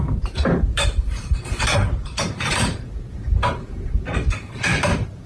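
Scattered light clicks and knocks of a magnetic embroidery hoop being handled and fitted onto the hoop holder of a Brother PR670E six-needle embroidery machine, with the hoodie being moved around it. Two sharper clicks come close together near the end.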